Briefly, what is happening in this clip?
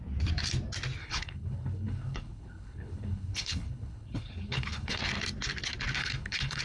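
Wooden dowels clicking and scraping as they are picked out of a plastic box and pressed into holes in a wooden strip: irregular short clicks and rubs of wood on wood over a low outdoor rumble.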